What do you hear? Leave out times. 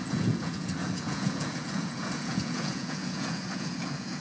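Aebi TP450 transporter's diesel engine running under load as it hauls a loader wagon across a steep slope, with a steady clatter from the machinery.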